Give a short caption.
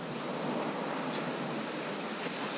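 Small waves breaking and washing up a shingle beach.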